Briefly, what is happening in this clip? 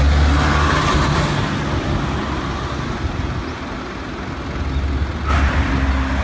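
Road traffic: cars going by.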